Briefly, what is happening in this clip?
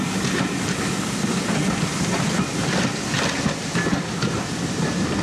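Railway coaches clattering past over the rail joints.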